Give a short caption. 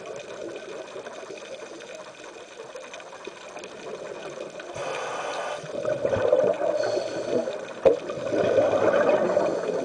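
Underwater bubbling from a scuba diver's regulator.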